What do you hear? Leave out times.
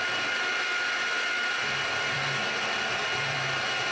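Small CNC milling machine engraving a metal plate with a 1/8 inch center drill. The spindle runs with a steady high whine.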